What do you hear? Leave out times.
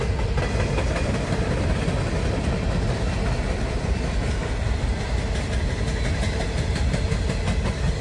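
Norfolk Southern diesel freight train passing.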